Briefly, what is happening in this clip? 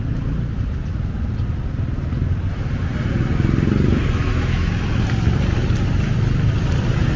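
Steady road traffic noise from a busy city street.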